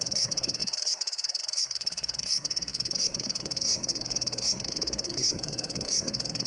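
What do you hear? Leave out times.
Large brown cicada (aburazemi, Graptopsaltria nigrofuscata) singing: a loud, high, sizzling buzz that slowly fades.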